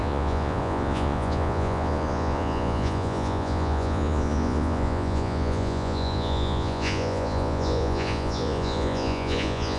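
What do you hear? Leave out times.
Woodland birdsong.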